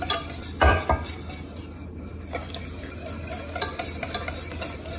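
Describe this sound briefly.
Wire whisk beating egg yolks and oil into mayonnaise by hand in a stainless steel pot.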